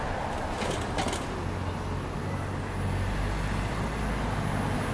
Soundscapes > Urban
sounds of a slightly busy London neighborhood. Unprocessed sound, captured with a Zoom H6